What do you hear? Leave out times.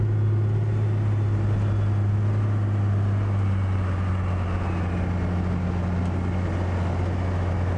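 First-generation Cummins 5.9 L 12-valve inline-six turbodiesel with a compound turbo kit, heard from inside the cab under way: a steady low drone.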